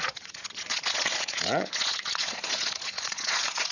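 A trading-card pack wrapper being crinkled and torn open by hand: a dense, continuous crackle of small clicks.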